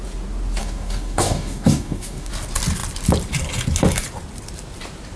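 Red onions being picked out of an earthenware bowl by hand: faint rustling of the papery skins and several light knocks and clicks.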